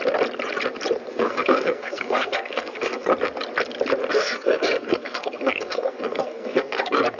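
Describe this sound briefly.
Close-miked chewing of boiled octopus tentacle: continuous wet, sticky mouth sounds with many small clicks.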